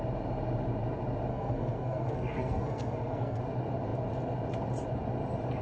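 Steady low hum of a car idling, heard inside the cabin, with a few faint clicks of biting and chewing into a soft bread roll in the second half.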